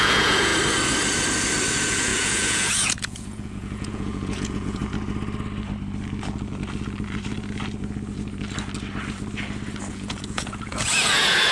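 Cordless DeWalt drill spinning an ice auger through lake ice with a steady high whine, which stops about two and a half seconds in. Scattered knocks and scraping follow. Near the end the drill starts up again on the next hole, its whine dropping in pitch as the auger bites.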